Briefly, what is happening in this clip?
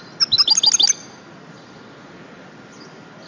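European goldfinch twittering: faint scattered chirps.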